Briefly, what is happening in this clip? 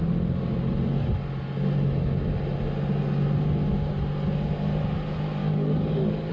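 Glass-bottom boat's engine running steadily with a low hum as the boat moves slowly over the coral.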